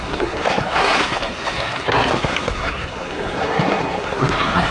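Small waves splashing at the water's edge, with irregular clicks and rattles and one sharp knock about two seconds in as a wire crab pot is handled on a paddleboard.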